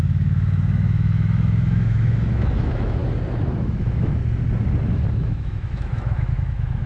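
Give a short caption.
Triumph motorcycle engine running while the bike is ridden, heard from the bike itself.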